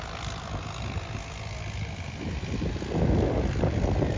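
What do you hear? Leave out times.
A 605 tractor's diesel engine runs steadily under load as it pulls a maize planter.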